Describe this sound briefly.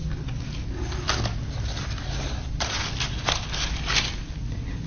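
Light rustles and scattered clicks of a cardboard component box and its paper-taped rows of transistors being handled, over a low steady room hum.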